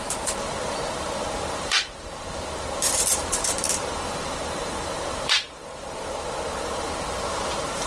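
Two go stones snapped down onto a wooden go board, each a single sharp click, about three and a half seconds apart. Between them there is a light clatter of stones in the stone bowl.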